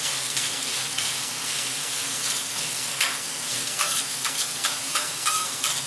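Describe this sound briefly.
Sliced onions and green peppers sizzling on a hot flat-top griddle.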